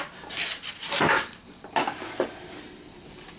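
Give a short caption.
Hand-handling noises: a few scattered clicks and knocks.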